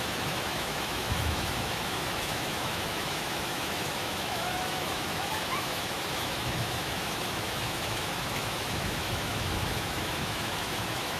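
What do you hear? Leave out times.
Heavy rain falling steadily on a paved yard and standing puddles, an even unbroken hiss.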